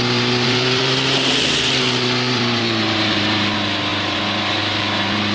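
Light propeller aircraft's piston engine droning; its pitch rises slightly to about a second in, with a brief rush of air, then slowly falls.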